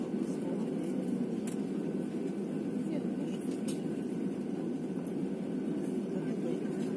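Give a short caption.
Steady cabin drone of an Airbus A320-family jet taxiing, its engines at low taxi power with a faint steady whine. Indistinct voices in the cabin sit under the drone.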